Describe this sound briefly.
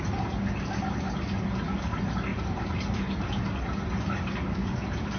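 Toilet flushing: a loud, steady rush of water with a low rumble, starting abruptly a moment in.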